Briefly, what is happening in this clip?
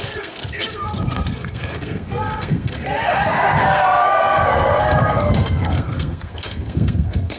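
Armoured combat: weapons striking steel plate armour and shields, a scattered series of sharp metallic clangs and knocks throughout.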